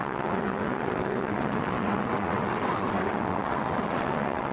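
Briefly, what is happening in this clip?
Embraer Legacy 500 business jet's twin turbofan engines on landing approach, passing overhead.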